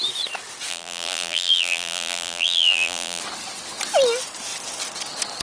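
Seven-week-old Doberman puppy giving four short, high whines or yips spaced through several seconds, the last one lower and sliding down in pitch.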